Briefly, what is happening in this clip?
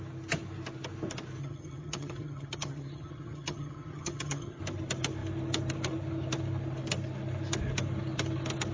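Open cable lift running in a volcanic shaft: its machinery gives a steady hum, overlaid by many small clicks and rattles.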